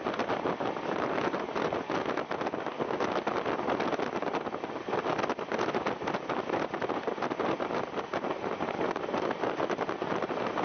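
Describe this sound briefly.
A fast passenger train running at speed, heard from on board: a steady rush of wind and track noise broken by many small, irregular clicks.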